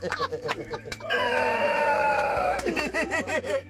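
Men laughing hard, broken about a second in by one long high-pitched cry that lasts about a second and a half and falls slightly in pitch.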